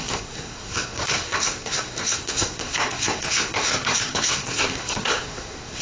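A Sharman-Caselli tarot deck being shuffled by hand: a quick, irregular run of soft card flicks and taps that stops shortly before the end.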